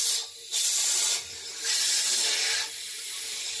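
Compressed air hissing out of a homemade vapor blaster's blast gun in three short bursts, each under a second long, as the air is turned up.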